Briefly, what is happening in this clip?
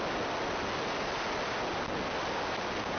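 Steady rush of wind buffeting the microphone as a paraglider flies, with no gaps or changes.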